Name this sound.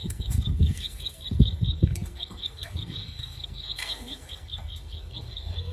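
animal chirping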